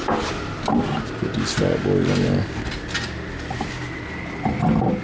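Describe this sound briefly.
A handful of sharp knocks and clatters, as of wheels and tires being handled and set down on a concrete shop floor.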